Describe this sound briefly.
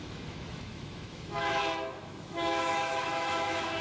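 Freight train rolling past with steady wheel clatter on the rails.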